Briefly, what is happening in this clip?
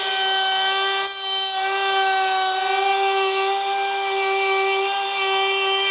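Handheld router with a slot-cutting bit running with a steady motor whine as it cuts a spline slot into the edge of the wood floorboards, with the sound of the bit chewing through the wood.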